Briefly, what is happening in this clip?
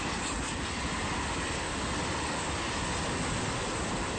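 Class 335 diesel locomotive passing close at speed.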